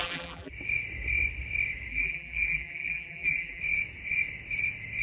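Cricket chirping in an even rhythm, about two chirps a second, starting abruptly about half a second in after a brief rush of noise.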